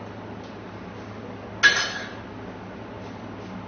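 A single sharp clink of crockery, a cup or mug struck by a hard object, about two seconds in, ringing briefly with a clear tone, over a low steady hum.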